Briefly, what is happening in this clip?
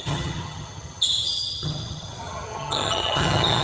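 Volleyball being struck by players' hands and forearms: a string of sharp slaps, echoing in a large gymnasium.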